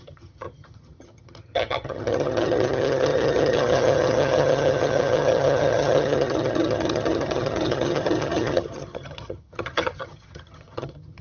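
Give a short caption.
Domestic sewing machine stitching in short runs.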